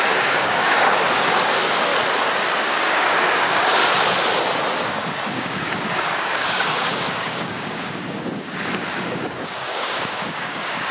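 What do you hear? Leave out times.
Choppy, wind-driven waves splashing and lapping, with wind gusting across the microphone. The sound swells and eases slowly with the gusts.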